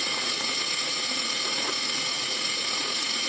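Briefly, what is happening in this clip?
Benchtop drill press running steadily, a constant mechanical hum with several steady tones, as a small bit drills a ring of closely spaced holes through thin sheet metal to cut out a circle.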